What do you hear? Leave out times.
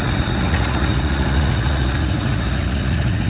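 Outrigger boat's engine running steadily under way, a continuous low drone mixed with the rush of water and wind.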